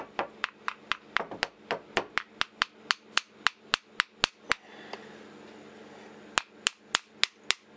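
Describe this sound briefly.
Light, quick metal-on-metal hammer taps on a brass slug, driving a glued brass cylinder liner down onto its mandrel.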